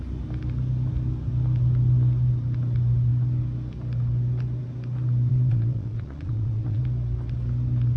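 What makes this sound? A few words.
machinery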